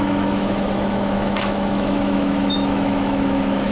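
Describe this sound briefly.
Hot-air rework station blowing.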